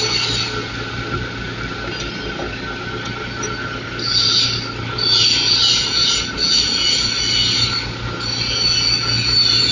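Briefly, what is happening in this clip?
Drill press running with its bit cutting into a metal piece clamped in a vise: a steady motor hum throughout.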